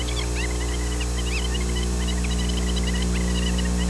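Steady electrical mains hum on an old video recording, with faint, high, scattered chirps over it.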